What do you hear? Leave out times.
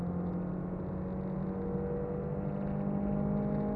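Car engine heard from inside the cabin during a track session, holding a steady note through a long corner.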